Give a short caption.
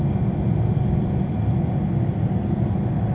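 Cabin noise of a Boeing 767-300ER heard from a window seat over the wing: its General Electric turbofans running at low power, a steady low rumble and hum, while the plane taxis and holds before takeoff.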